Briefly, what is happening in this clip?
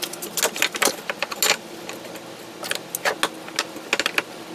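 Scattered light clicks and knocks of a pocket-hole jig, trigger bar clamps and pine boards being handled on a wooden workbench.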